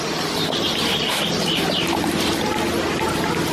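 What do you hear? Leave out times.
A dog licking and gnawing a frozen homemade dog-ice treat, with a few short wet clicks and smacks. Birds chirp faintly in the background over a faint steady low hum.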